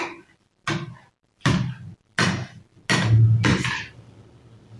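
Metal spoon stirring thickened HPMC gel in a small bowl, clicking faintly against the bowl about every three-quarters of a second, six strokes in all. A brief low hum joins about three seconds in.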